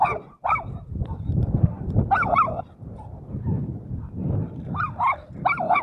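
Dog barking in short, quick clusters of two or three barks, a few seconds apart, with a low rumbling noise between the barks.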